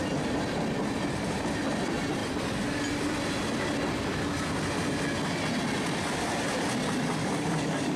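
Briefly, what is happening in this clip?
Freight cars rolling past close by: a loud, steady rumble of steel wheels running on the rails as boxcars, a tank car and open-top cars go by one after another.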